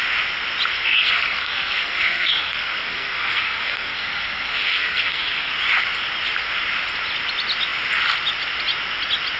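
Birds chirping in short, scattered calls over a steady outdoor background hiss.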